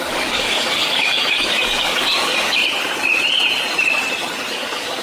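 A songbird calling: a quick run of chirps and warbling notes lasting about four seconds, over a steady rushing noise.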